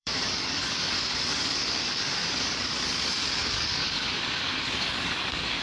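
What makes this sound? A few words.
rain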